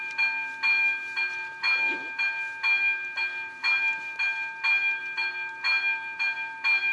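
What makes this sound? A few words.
crossing bell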